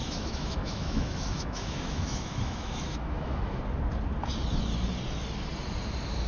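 Aerosol spray-paint can hissing in several short bursts, with a pause of about a second and a half near the middle before the hiss starts again. A steady low rumble runs underneath.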